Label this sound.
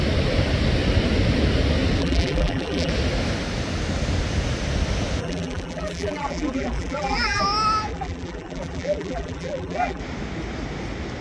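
rushing noise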